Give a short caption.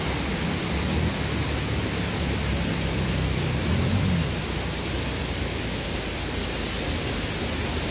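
Steady rushing of a waterfall, its water plunging into a pool below.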